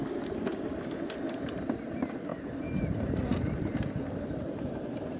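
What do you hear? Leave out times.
Summer toboggan sled rolling and rattling in its metal trough as the tow lift hauls it uphill: a steady rumble with scattered sharp clicks.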